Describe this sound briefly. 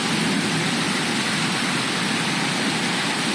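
Heavy rain pouring steadily in a thunderstorm.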